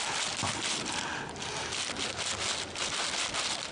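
Knife slicing a fillet off a large seer fish (king fish) along the backbone, with the plastic sheet beneath rustling and crinkling, and one small knock about half a second in.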